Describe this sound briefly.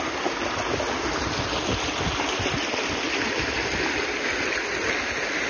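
Shallow stream rippling and babbling over stones.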